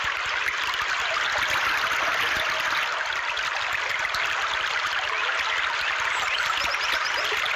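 Shallow rocky stream flowing, water rippling steadily over and around boulders.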